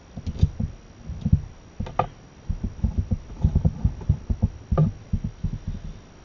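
Irregular dull knocks and a few sharper clicks of hand tools and engine parts being handled on a workbench, with the metal engine case and gearbox being worked on.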